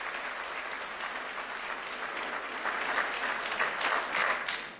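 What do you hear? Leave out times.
A large audience applauding.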